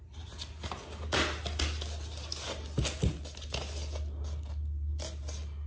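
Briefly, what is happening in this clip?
A plastic DVD case being handled and opened close to the microphone: scraping and rustling, broken by sharp clicks.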